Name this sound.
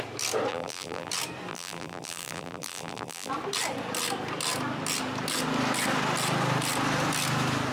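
ratchet driver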